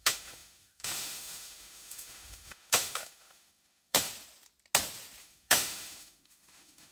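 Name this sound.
knocking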